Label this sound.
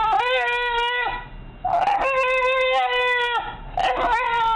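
dog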